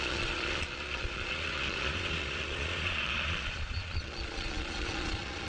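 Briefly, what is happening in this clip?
Go-kart's small petrol engine running hard on a lap, its pitch rising several times and dropping off in between, over heavy wind rumble on the microphone.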